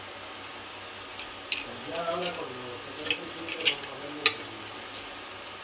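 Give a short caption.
Knife and fork cutting through the crisp fried breading of a veal cachopo on a plate.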